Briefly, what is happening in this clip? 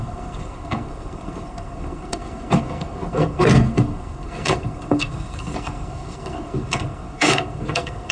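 Irregular sharp metallic clicks and taps as a screwdriver works at the washer and T-bolt under a zinc-plated steel bracket.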